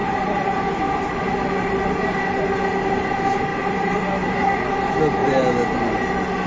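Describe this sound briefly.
Inside a Dhaka Metro Rail (MRT Line 6) train running on the elevated line: steady running noise with a steady whine of several held tones.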